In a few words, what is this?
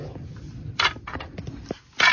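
metal pole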